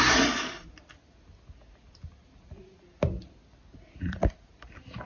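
Handling noise: a loud rustle lasting about a second, then a few scattered sharp clicks and faint taps.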